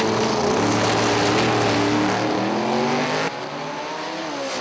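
Drag racing cars, a turbo Subaru WRX and a V8 Ford Falcon GT-P, running at full throttle: engines revving hard over loud tyre noise. The sound drops suddenly about three and a half seconds in, then the cars pull away from the start line with rising engine notes.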